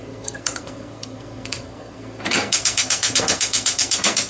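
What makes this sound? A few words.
gas stove igniter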